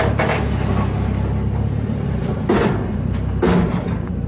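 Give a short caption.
A diesel pickup engine running with a low, steady rumble, and sharp metallic clunks and knocks from the car-hauler trailer's hitch and chains at irregular intervals.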